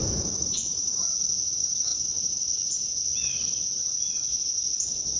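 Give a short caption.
Geese honking and chattering.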